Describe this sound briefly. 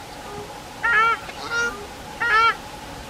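A pair of South African shelducks duetting.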